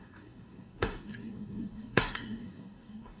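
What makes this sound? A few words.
fork on plate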